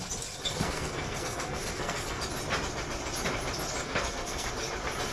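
Continuous metallic clatter of steel chain and workshop: many quick, irregular clicks and knocks of steel on steel over a low rumble.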